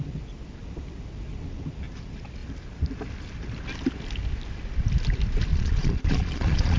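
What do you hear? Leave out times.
Kayak paddle strokes dipping and splashing in the river.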